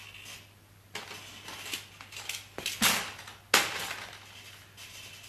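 Metal shopping trolley rattling and knocking as a person climbs out of it, with scuffs and rustles of shoes and clothing. The sharpest knocks come about three and four seconds in, over a faint steady hum.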